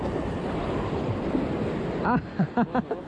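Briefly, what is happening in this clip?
Sea surf washing against concrete breakwater blocks, a steady rushing with wind on the microphone.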